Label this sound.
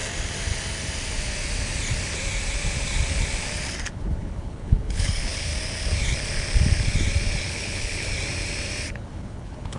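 cordless drill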